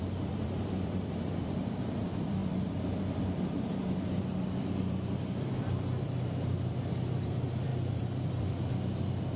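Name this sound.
turboprop airplane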